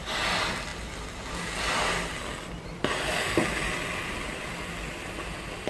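Iron gliding over a folded cotton strip on an ironing board, with rustling as the fabric is handled and a few light clicks.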